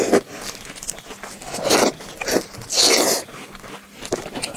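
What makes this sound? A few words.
eating watermelon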